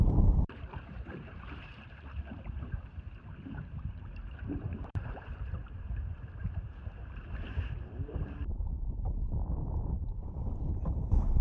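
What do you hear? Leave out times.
Wind buffeting the microphone and sea water slapping around small boats at close quarters.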